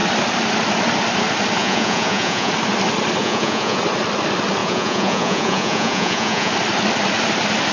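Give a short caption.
Water from a solar tubewell's discharge pipe gushing steadily into a concrete basin and irrigation channel.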